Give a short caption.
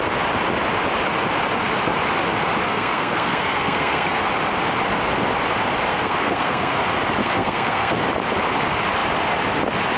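Niagara's Horseshoe Falls: a steady, loud rush of water pouring over the brink and crashing into the gorge.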